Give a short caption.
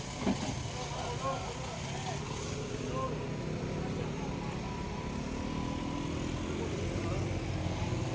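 A motor vehicle engine running steadily with a low rumble, under indistinct bystanders' voices.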